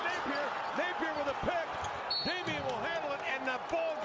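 Indoor basketball game sound: steady arena crowd noise with sneakers squeaking on the hardwood court and a basketball bouncing as it is dribbled.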